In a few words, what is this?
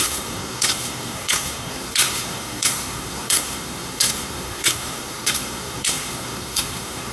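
knocking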